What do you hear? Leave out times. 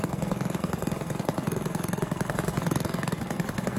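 Villiers 10 petrol engine on a Barford cement mixer running steadily, its pitch wavering slightly at times.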